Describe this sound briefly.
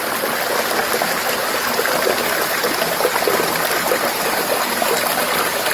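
Small hill stream running downhill, a steady rushing of water.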